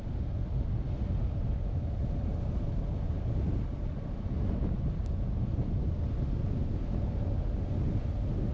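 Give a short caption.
BMW R1250GS boxer-twin engine running under way at a steady pace, with wind rushing over the microphone; a steady low rumble.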